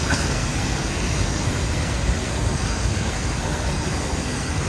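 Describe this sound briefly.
Steady outdoor city ambience: an even low rumble with a hiss over it.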